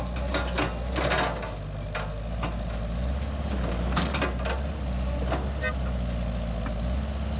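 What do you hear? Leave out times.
Diesel engine of a CAT 312B tracked excavator running steadily.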